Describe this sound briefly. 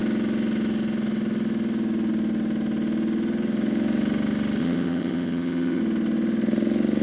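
Holder A12 tractor's single-cylinder, air-cooled two-stroke Sachs diesel engine running while pulling a cultivator, its pitch dipping and recovering several times under the changing load.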